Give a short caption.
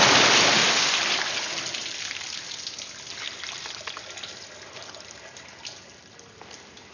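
Pool water splashing and pouring down onto a tiled pool deck.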